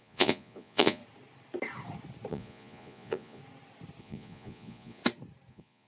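A nail gun firing two sharp shots about half a second apart into pine boards, followed by lighter knocks and rubbing of the wood being handled, and one more sharp click about four and a half seconds in.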